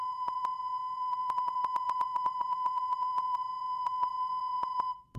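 Steady 1000 Hz test tone played at full volume through two 6.5-inch car woofers wired in parallel on a head unit, reaching about 120 dB. Irregular clicks run through it, and it cuts off about five seconds in.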